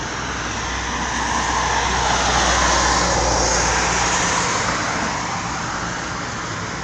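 A road vehicle passing by: its noise swells to a peak about two and a half to three and a half seconds in, then fades away.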